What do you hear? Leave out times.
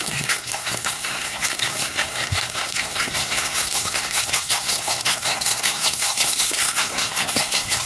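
Water running from a stone spring spout and pouring into an enamel pot.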